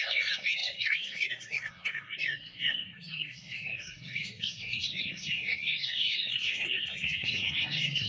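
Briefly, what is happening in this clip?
Many caged greater green leafbirds (cucak ijo) singing and chirping at once, a dense, continuous high twittering chorus with no break.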